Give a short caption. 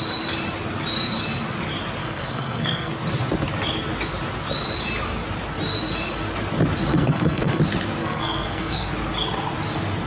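Outdoor animal ambience: a steady high insect drone.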